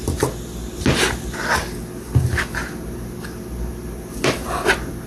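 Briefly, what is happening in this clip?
A chef's knife cutting through small brown mushrooms and knocking down onto a thin plastic cutting board, with quieter handling sounds as the stems are pulled off. A few separate sharp knocks.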